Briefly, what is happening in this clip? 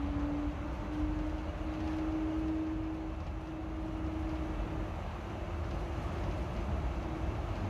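Heathrow Terminal 5 Transit people mover under way.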